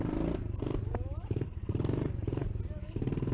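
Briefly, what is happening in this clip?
ProTork TR100F mini motorcycle engine running close up, revving up and down repeatedly as it is ridden.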